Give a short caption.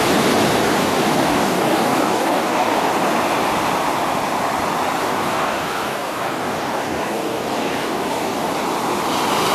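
Ocean surf breaking on a sandy beach.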